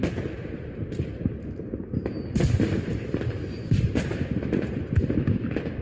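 Aerial fireworks going off in a rapid, irregular barrage of sharp bangs and crackles, with a thin whistle about two seconds in.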